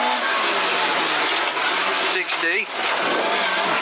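Rally car engine running hard on a gravel stage, heard from inside the cabin over loud tyre and gravel noise, with a brief dip in level just before three seconds in.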